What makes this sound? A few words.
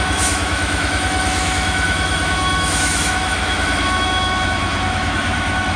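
diesel locomotive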